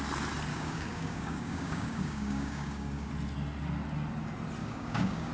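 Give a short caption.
Yutong YT210.8 crawler excavator's diesel engine running steadily under load as the arm digs and dumps gravel, with a couple of sharp knocks.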